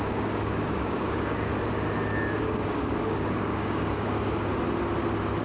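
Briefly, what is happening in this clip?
Heavy machinery engine running steadily at one even pitch, a constant low drone.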